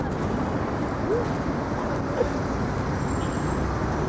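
Steady noise of road traffic.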